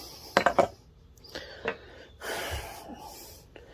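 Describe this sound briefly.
Steel nut-driver shafts clinking against one another as they are handled in a wooden rack. There are two clusters of sharp clicks.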